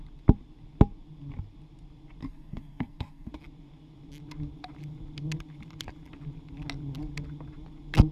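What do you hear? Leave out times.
A dense swarm of giant honeybees (Apis dorsata) buzzing steadily around an open nest. Scattered sharp ticks run through it.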